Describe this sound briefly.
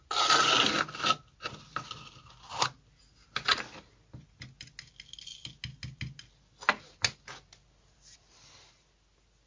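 Rubbing and scraping on the painted steel shell of a helmet.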